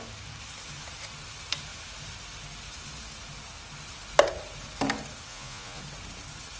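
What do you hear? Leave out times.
Duck eggs frying in oil in a wok.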